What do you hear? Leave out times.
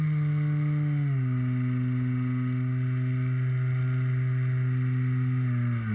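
Electric motor and propeller of a GWS Slowstick RC plane.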